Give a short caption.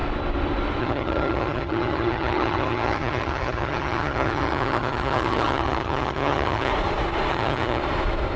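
Jet engines of a Boeing 787-9 airliner landing: loud, steady jet noise as it passes low on final approach, touches down and rolls out.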